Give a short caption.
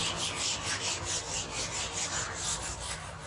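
Eraser block wiping marker off a whiteboard.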